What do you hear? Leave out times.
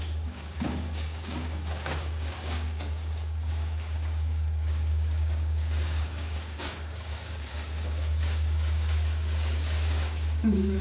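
Scattered clattering and rustling of handled plastic, with a plastic bag crinkling, over a steady low hum.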